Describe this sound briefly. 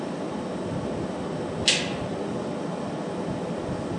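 Steady roar of a glassblowing furnace's burner, with occasional sharp clinks of metal tools and pipe against steel.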